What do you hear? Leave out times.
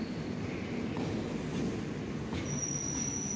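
Chennai MRTS electric multiple-unit train rolling along the platform: a steady rumble of the coaches, with a few sharp clicks of wheels over rail joints.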